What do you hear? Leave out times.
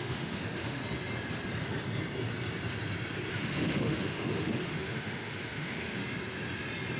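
Two 3ES5K 'Ermak' electric locomotives heading a heavy double freight train.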